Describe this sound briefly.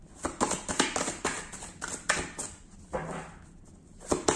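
Deck of oracle cards shuffled by hand.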